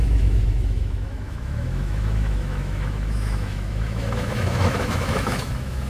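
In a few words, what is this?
truck engine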